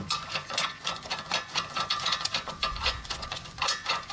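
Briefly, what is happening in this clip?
Hand ratchet clicking in quick runs as the brake caliper bracket bolts are run in and tightened.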